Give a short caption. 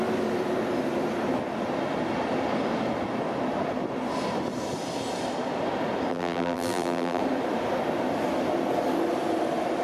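Flixtrain passenger train of coaches rolling into an underground station and braking to a stop at its terminus, a steady loud rumble of wheels on rail echoing off the concrete, with thin squealing tones from the wheels.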